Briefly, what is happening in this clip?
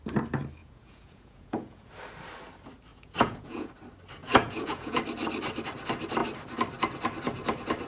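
Wood chisel scraping and paring pine inside a notch cut in a board.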